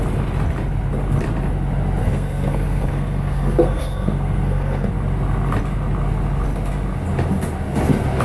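A double-decker bus running steadily, heard from inside the bus, with an even engine hum and light body rattles. A single sharp knock comes about three and a half seconds in, and the engine note changes about seven seconds in.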